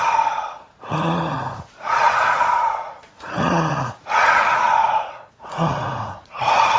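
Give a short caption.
Rhythmic forced breathing of a group breathing exercise.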